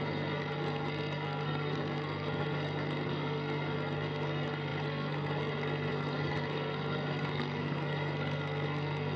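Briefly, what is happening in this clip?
A fishing boat's engine running with a loud, steady hum that does not change.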